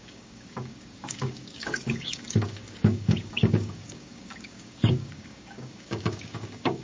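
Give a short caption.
A group of ducklings splashing and paddling in shallow water in a plastic tub, peeping among the small splashes.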